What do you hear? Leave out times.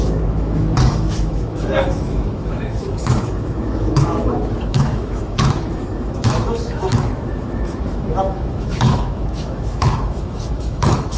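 A basketball bouncing on a concrete court in play.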